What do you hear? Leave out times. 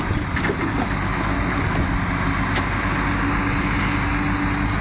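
Volvo timber lorry's diesel engine running steadily to drive its Loglift crane's hydraulics while the crane loads pulpwood logs, its note shifting a little as the crane works, with a few faint knocks from the logs and grapple.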